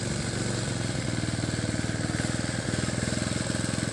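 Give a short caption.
Small engine of a walk-behind field machine, such as a power tiller, running steadily with a fast, even beat.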